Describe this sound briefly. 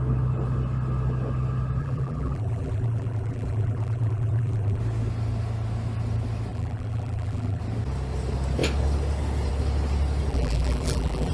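Fishing boat's engine running under way.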